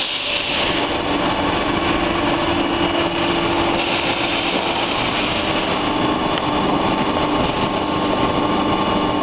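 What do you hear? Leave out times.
Continuous factory machinery noise: a steady hum with a few held tones over a dense rumble.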